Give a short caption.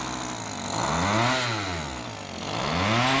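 Kawasaki 22.6 cc two-stroke petrol model-boat engine running on a newly made carburettor on its first test run.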